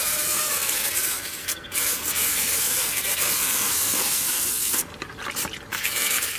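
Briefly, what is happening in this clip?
Hand-pump garden pressure sprayer hissing as it puts out a fine mist of diluted pesticide.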